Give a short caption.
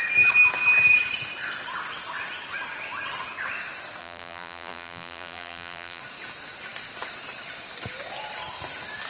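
Rainforest ambience: a steady high insect drone, with gibbons calling in series of short notes that climb in pitch.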